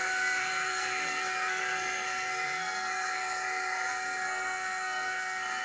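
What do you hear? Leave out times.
CNC router spindle running at high speed.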